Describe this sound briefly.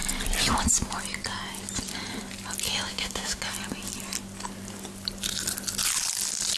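Fried chicken being bitten and chewed close to a microphone.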